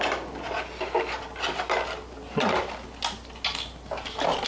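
Hard plastic clicks, taps and light rubbing from handling a DJI Mavic Pro drone, in irregular separate knocks with the loudest about two and a half seconds in.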